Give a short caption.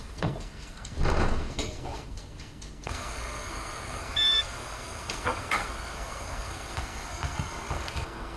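Household handling sounds: plastic drawers sliding, a refrigerator door opening and closing, and things being picked up and set down. The knocks come one at a time.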